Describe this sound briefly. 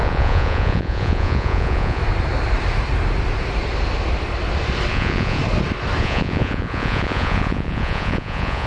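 Boeing 757 jet engines at takeoff power on the takeoff roll: a loud, steady rumble that swells to its peak mid-way.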